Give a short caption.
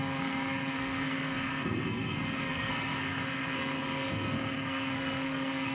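Ship's deck machinery running with a steady, even hum.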